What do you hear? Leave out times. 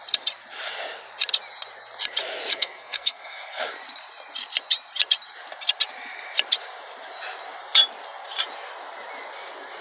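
Large scissors snipping wool away from around a sheep's curled horn.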